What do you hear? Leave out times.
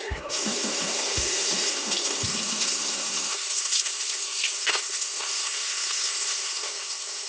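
Sauce hitting a hot frying pan of lotus root slices being made into teriyaki.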